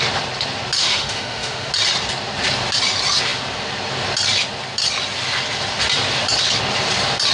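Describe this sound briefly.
A metal spoon scraping and clinking against a stainless steel wok as chicken pieces are stirred, over a steady sizzle of frying. The clinks come in quick irregular runs.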